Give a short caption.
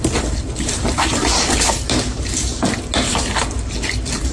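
Wooden spoon stirring chopped onion, peppers and herbs in lime juice and stock in an enamel bowl, with half a dozen sharp clicks as the spoon knocks against the bowl.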